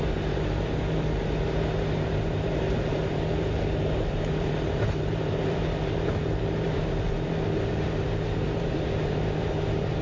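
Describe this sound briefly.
An engine running steadily at a constant speed: a loud, even low drone with a steady hum.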